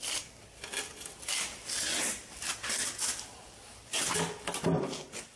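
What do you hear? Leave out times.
Metal knocks, taps and scrapes as the steel oil pan of a Ford FE 390 V8 is pried loose from the upturned block with a screwdriver and lifted off.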